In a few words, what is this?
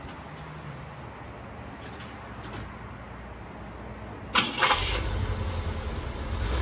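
car exhaust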